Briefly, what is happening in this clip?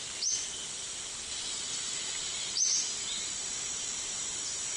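A steady high-pitched insect drone.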